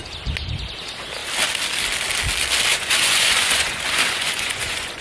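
Two sharp knocks about half a second and half a second in as a cast-iron three-legged pot is set down on a wooden bench. From about one and a half seconds in, a plastic bag crinkles for several seconds as it is handled with a gloved hand.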